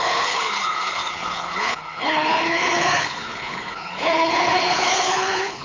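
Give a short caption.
The 4.6 cc nitro glow engine of a four-wheel-drive RC monster truck running, its pitch rising and falling again and again as the throttle is blipped while it drives.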